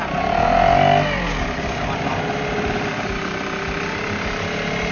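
A small engine running, louder and higher-pitched for about the first second, then its pitch drops and it runs on steadily.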